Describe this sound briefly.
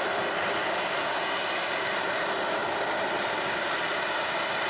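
F-35B's jet engine and lift fan running steadily in a STOVL hover, a loud, even rush of jet noise with faint steady tones in it.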